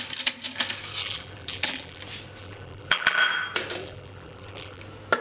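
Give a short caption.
Ice cubes clinking and knocking into a plastic blender jar.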